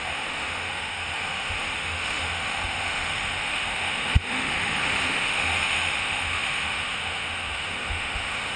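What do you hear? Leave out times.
Off-road motorcycle running at speed on a dirt trail, heard under heavy wind rush over a helmet-mounted camera, its engine pitch rising a few times as it is throttled up. A few sharp knocks cut through.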